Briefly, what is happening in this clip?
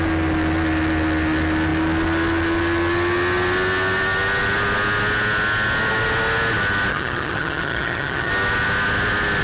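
Onboard sound of a 2009 Kawasaki ZX-6R's inline-four engine racing at high revs.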